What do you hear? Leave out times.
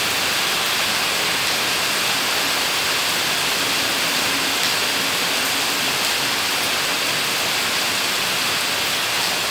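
Steady rain falling on a wet tiled courtyard and potted plants, an even, unbroken hiss.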